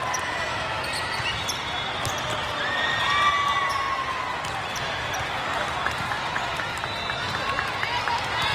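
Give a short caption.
Busy sports-hall din during a volleyball rally in a large hall: many overlapping voices and shouts, short squeaks of sneakers on the court, and sharp smacks of the ball being hit, all at a steady level.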